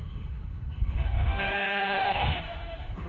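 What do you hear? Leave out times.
A string of different animals' calls, each cut off abruptly.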